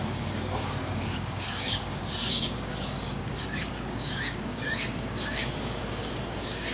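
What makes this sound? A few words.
bird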